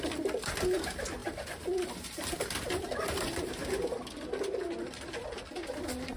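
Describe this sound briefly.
Several domestic pigeons cooing at once in an enclosed wooden loft, their low, wavering coos overlapping without a break, with a few sharp clicks among them.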